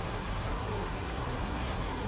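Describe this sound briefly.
Massey Ferguson 86 combine harvester running steadily at high revs with its threshing and cleaning mechanisms engaged, a loud even machine drone as it is run empty to blow chaff and dust out of its insides.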